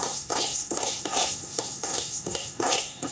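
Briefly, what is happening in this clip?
A steel spoon stirring and scraping flax seeds around a metal pan as they roast.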